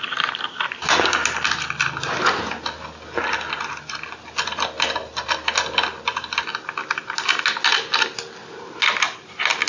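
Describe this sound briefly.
Light, irregular metal clicks and taps from a socket wrench on a long extension snugging the oil pump's mounting bolts. The clicks come in short clusters.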